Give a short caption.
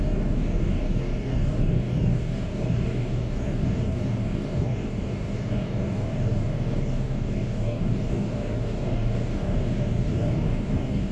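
Steady engine and road noise of a car driving through city traffic, heard from inside the cabin.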